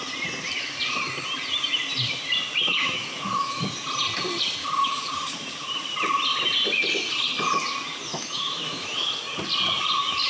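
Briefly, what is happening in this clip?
Forest ambience of many birds calling and chirping.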